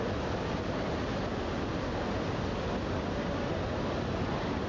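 Steady rush of wind and sea water on the deck of a moving ferry, with wind blowing on the microphone.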